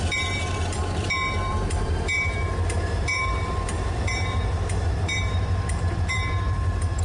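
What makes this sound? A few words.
diesel locomotive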